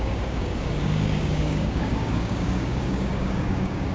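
City street traffic: a passing motor vehicle's engine hums low, strengthening about a second in, over a steady rumble of road noise.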